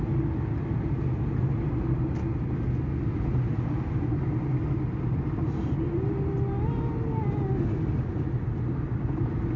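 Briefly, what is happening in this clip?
Steady road and engine noise heard inside a car cruising at highway speed.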